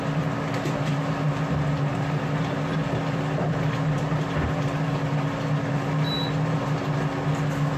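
Steady electric hum from a kitchen appliance's motor, with a couple of sharp clicks right at the start.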